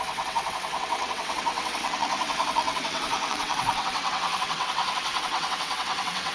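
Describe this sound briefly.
Märklin model trains running on the layout: a steady mechanical whir and rapid rattle of the locomotive motors and wheels on the track, growing slightly louder.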